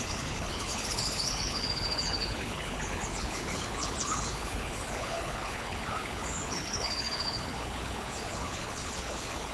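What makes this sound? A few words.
bird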